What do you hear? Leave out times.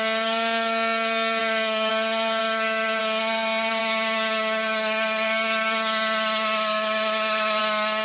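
Tuned two-stroke scooter engine held at high revs during a burnout, its rear tyre spinning on the asphalt. It makes one loud, steady, high-pitched note that doesn't waver.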